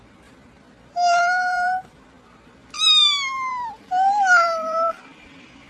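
A cat meowing three times, each call about a second long: the first held level, the second sliding downward, the third rising and then falling.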